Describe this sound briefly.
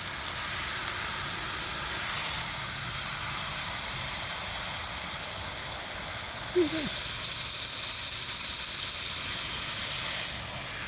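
Garden hose spray nozzle spraying water onto potting soil and plant leaves: a steady hiss.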